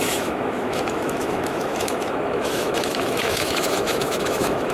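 Stiff card paper rustling as a rolled paper scroll is slid out of its ribbon and unrolled by hand, with a few sharp crackles, the loudest two close together past the middle, over a steady background hiss.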